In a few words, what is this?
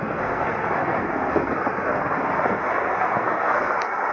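wind noise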